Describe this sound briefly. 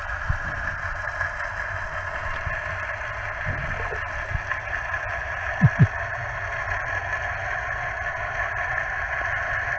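Underwater recording of a steady engine drone from boat traffic carried through the water, holding an even pitch throughout, over a low rumble of water noise.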